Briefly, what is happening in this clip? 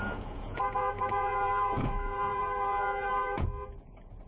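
Road and engine noise inside a slowing vehicle.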